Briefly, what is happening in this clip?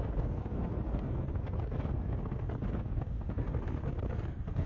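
Steady wind rush on the microphone of a motorcycle at road speed, with the bike's engine and road noise underneath.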